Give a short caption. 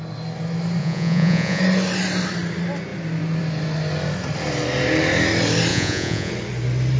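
Motorcade passing at speed.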